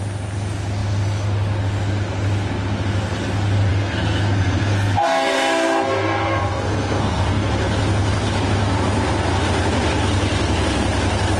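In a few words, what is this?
locomotive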